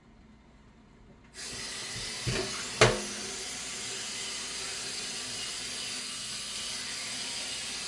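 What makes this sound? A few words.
water tap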